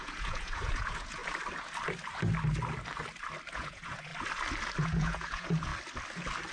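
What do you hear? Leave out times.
Water pouring and splashing from plastic jugs and a watering can into a hollow in a heap of dry sand and cement, wetting the mix to make mortar by hand.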